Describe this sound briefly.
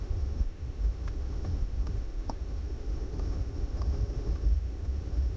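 Underwater ambience picked up through a camera's waterproof housing: a steady, dull low rumble of water moving against the housing, with a constant hum and a few scattered faint clicks.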